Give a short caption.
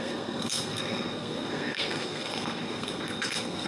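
Crab leg shells cracking and snapping as they are broken open and picked apart by hand, in scattered sharp clicks, with chewing between them.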